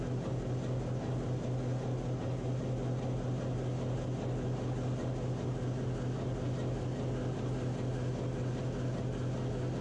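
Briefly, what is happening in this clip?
TEM2UM shunting locomotive's six-cylinder PD1M diesel engine running steadily under load-test power, a loud even low hum with no change in speed.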